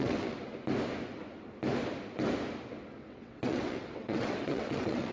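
Fireworks display: about a dozen aerial shell bursts going off one after another, each sharp bang dying away in an echo, coming faster from about three and a half seconds in.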